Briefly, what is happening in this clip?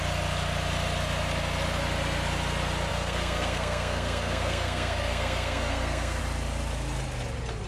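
Engine of a Magnatrac compact crawler backhoe running steadily as the machine drives.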